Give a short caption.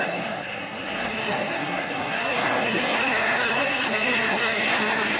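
Twin-engine jet airliner's engines at climb power as it passes overhead after takeoff: a loud, rushing jet noise with a whine that slowly falls in pitch.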